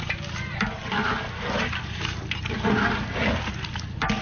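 Meat bubbling and sizzling in a large aluminium pot over a wood fire while a long metal ladle stirs it, scraping through the contents. A few sharp knocks of the ladle against the pot ring out.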